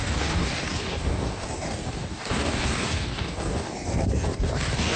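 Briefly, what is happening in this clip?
Wind buffeting the microphone over the hiss and scrape of a snowboard carving through snow, the rush swelling with each turn.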